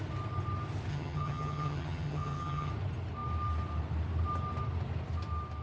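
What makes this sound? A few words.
truck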